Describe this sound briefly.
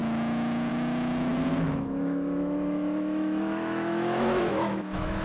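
1953 Gordini Type 24S racing car's straight-eight engine driven hard: the note climbs again and again through the revs and drops sharply at each gear change.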